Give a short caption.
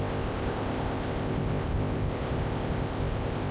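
Steady rush of river water tumbling through rocky rapids below a dam's spillway, with wind rumbling on the microphone.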